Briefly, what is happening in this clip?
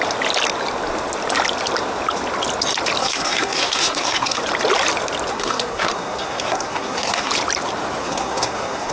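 Water splashing and sloshing as hands work and rinse a large, freshly gutted fish in a shallow stream, over a steady hiss of water.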